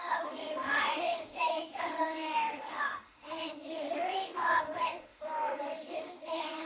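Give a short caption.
A group of young children reciting the Pledge of Allegiance in unison. They chant it phrase by phrase, with short pauses between phrases.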